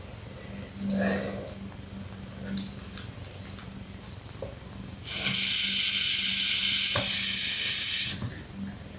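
A loud, steady hiss that starts suddenly about five and a half seconds in and cuts off abruptly about three seconds later, with soft handling rustles before it.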